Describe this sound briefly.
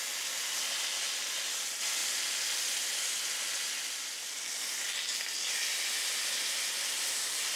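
A piece of veal searing in a hot oiled frying pan: a steady, hissing sizzle that drops briefly a few times as the meat is turned onto another side with tongs.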